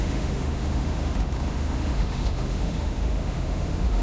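Twelve 15-inch Sundown SA subwoofers in a pickup's clamshell enclosure, playing deep bass at very high volume, heard from outside the truck. A long, low bass note comes in stronger about four seconds in.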